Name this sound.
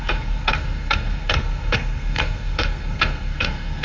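clock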